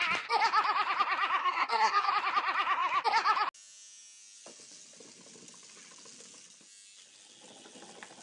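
A girl's loud, high-pitched laughter in rapid wavering peals, cutting off abruptly about three and a half seconds in. Then comes the much quieter buzz of an electric toothbrush brushing teeth.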